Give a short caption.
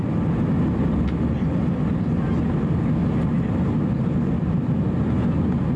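Airbus A320 engine and airflow noise heard inside the cabin over the wing during the climb after takeoff: a steady low drone with rushing air, unchanging throughout.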